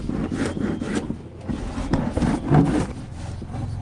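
Green papaya being scraped by hand on a grater board into fine shreds: repeated, uneven rasping strokes.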